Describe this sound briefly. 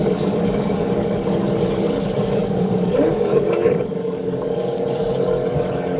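Car engines accelerating hard at full throttle in a highway roll race, heard from inside a following car.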